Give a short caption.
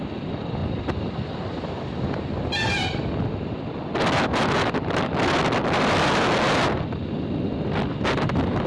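Steady road and wind noise from a moving vehicle, with wind buffeting the microphone.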